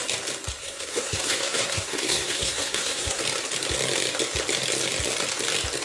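Electric hand mixer running steadily at low speed, its beaters whirring through creamed butter, brown sugar and oil in a ceramic bowl.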